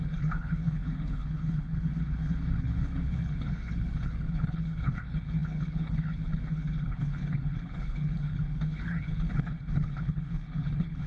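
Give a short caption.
Motorcycle engine running while riding, heard close from the handlebars, its pitch rising and falling as the throttle changes.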